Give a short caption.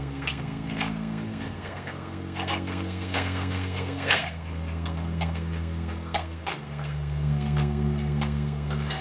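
Irregular light metallic clicks and scrapes of a wire coat hanger poking along the gap between the washing machine's stainless drum and its outer tub, nudging a loose metal fragment round to the bottom.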